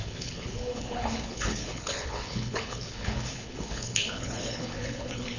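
Fingers mixing rice with cauliflower and potato curry on a plate: faint, wet squishing with small scattered clicks, over a low steady hum.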